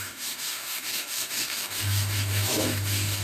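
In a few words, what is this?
blackboard eraser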